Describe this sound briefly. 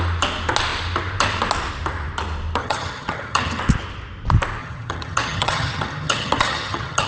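Table tennis rally.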